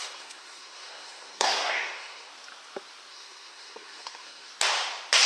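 Baseballs smacking into catchers' mitts in a bullpen: sharp pops, each with a short echo, one about a second in and two in quick succession near the end.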